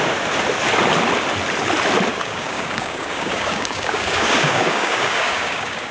Baie de Pehdé, île de Maré, Nouvelle-Calédonie - Paysage sonore de Maré
Mercredi 11 mars 2020, île de Maré, Nouvelle-Calédonie. Profitons du confinement pour fermer les yeux et ouvrir les oreilles. On commence par le ressac des vagues sur les récifs coralliens de la baie de Péhdé. Puis l'on remonte vers la plage de Nalé par le chemin de brousse. Rapidement faire halte et écouter le crépitement, non pas d'un feu, mais celui des feuilles d'arbres arrosées par la récente pluie. Parmi les chants d'oiseaux se détache celui (a)typique du Polochion moine. Enfin surgissement des cigales avant de repartir vers la côte et la proximité de la route, entre Tadine et Wabao.